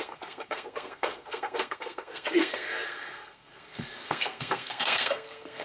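Clicks, taps and light knocks of a vintage Hoover Senior upright vacuum's metal body, hood and screwdriver being handled as the machine is reassembled. There is a short breathy sound near the middle and a brief pause just before the last clatter.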